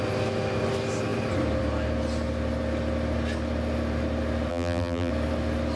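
1998 New Flyer C40LF city bus heard from inside while under way: steady drone of its Cummins Westport C Gas Plus natural-gas engine and driveline, with a few light rattles. About one and a half seconds in, the drone steps down to a lower note.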